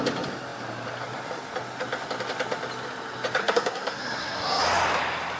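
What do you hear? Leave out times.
Volvo crawler excavator's diesel engine running as the machine crawls on its steel tracks.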